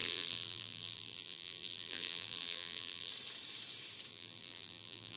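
Butter melting in a little hot oil in an aluminium pot, sizzling with a steady high hiss and faint crackles.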